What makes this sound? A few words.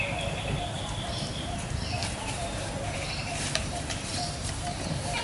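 animal call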